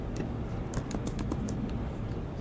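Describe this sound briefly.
Typing on a computer keyboard.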